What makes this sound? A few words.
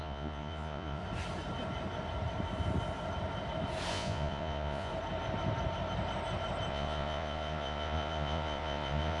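diesel locomotive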